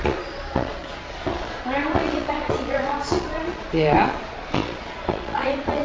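Footsteps on wooden stairs, sharp knocks roughly every half second or so, under indistinct voices talking that grow loudest about four seconds in.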